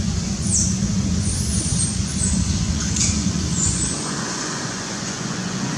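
Steady low outdoor rumble that eases a little after about four seconds, with a few short, high-pitched chirps in the first four seconds.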